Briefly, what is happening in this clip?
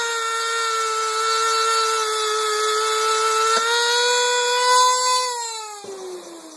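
Handheld rotary tool with a small sanding bit running at speed and grinding down the part of the airsoft gun's lower receiver where the rail mounts. It gives a steady high whine that sags and recovers in pitch as the bit is pressed into the work.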